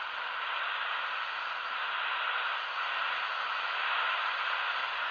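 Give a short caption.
Shortwave static from a web SDR receiver tuned near 7.6 MHz, played over computer speakers: a steady hiss, with a home-built 10 W transmitter's signal very weak and fading in and out beneath it.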